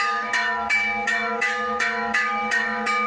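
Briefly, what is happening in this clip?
Two church bells in an open bell tower rung by hand in a repeated peal, the call to six o'clock Mass.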